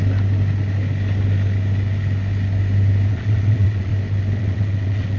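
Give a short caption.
A steady low mechanical hum with an even background hiss and a faint thin high tone, unchanging throughout.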